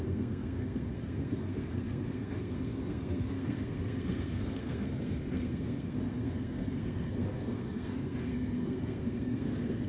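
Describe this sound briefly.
Track-construction work train of maintenance cars and a sleeping-quarters coach rolling past: a steady rumble of steel wheels on the rails.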